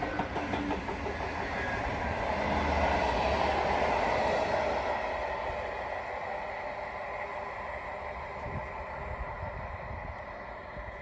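Indian Pacific passenger train's stainless-steel carriages rolling past, wheels clicking over the rail joints, the rumble swelling and then fading as the train draws away.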